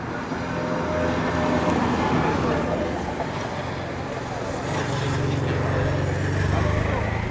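Escort motorcycle engine running at low speed as it passes close by, growing louder in the second half and peaking about six and a half seconds in, with voices around it.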